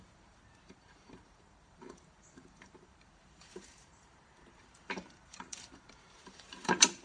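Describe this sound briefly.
Steel gears and shafts of a 1953 Dodge three-speed manual transmission clinking and clattering in the open case as they are worked by hand.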